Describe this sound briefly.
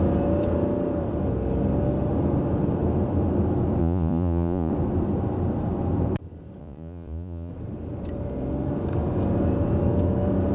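Audi Q7 55 TFSI e's 3.0-litre petrol engine heard from inside the cabin, pulling hard away from a traffic light.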